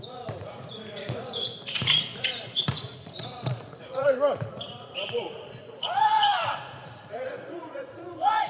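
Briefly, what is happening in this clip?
Basketballs bouncing on a gym court, sharp repeated strikes, with players' voices calling out over them.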